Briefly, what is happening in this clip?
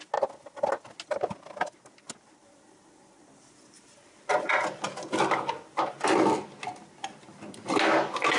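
Screwdriver backing the motherboard's mounting screws out of a steel server chassis: irregular clicks, scrapes and small metallic knocks.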